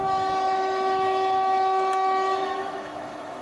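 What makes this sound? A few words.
train horn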